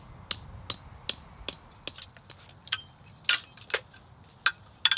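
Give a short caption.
Camping gear being set up by hand: a run of sharp metal clicks, clanks and knocks from poles, stands and an aluminium table frame being fitted together.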